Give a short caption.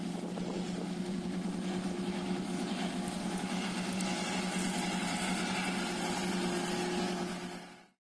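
Farm diesel engine running at a steady, even speed, a constant low drone.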